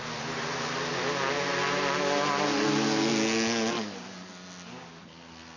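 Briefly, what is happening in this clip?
Outlaw karts racing laps on a dirt oval.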